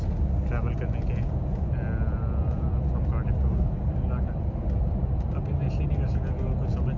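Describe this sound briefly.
Steady low drone of a Megabus coach's engine and tyres at motorway speed, heard from inside the passenger cabin.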